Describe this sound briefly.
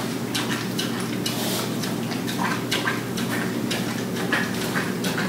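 A dog eating from a metal bowl through a mesh muzzle.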